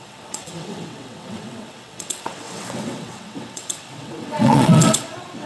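Small sharp clicks of a metal drafting compass being handled and adjusted, its pencil and point tapping on card over a wooden table. A louder knock and rustle of handling comes about four and a half seconds in.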